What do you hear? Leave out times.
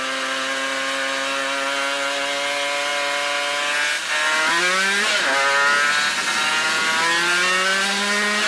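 Aprilia RS250's two-stroke 90° V-twin on LUFO racing exhausts, accelerating up through the gears from first. The engine note climbs steadily in pitch in each gear and drops sharply at each of three upshifts.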